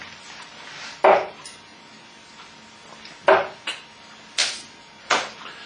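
Steel-tip darts thudding into a Winmau Blade 4 bristle dartboard: a few short, sharp knocks a second or two apart, the first, about a second in, the loudest.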